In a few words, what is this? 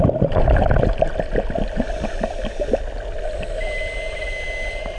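scuba bubbles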